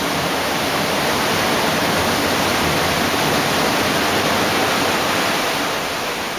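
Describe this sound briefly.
Steady rushing noise of wind and sea on the open deck of a ship under way, swelling and easing slowly.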